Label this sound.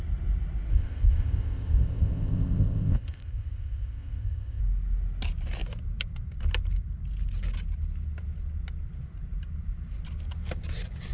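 plastic wrap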